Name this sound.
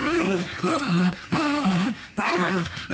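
dog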